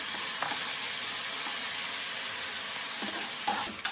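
Oil sizzling in a hot wok as chilies and aromatics are stir-fried, with a metal spatula scraping the pan. Near the end a bowl of Manila clams is tipped in, the shells clattering into the wok.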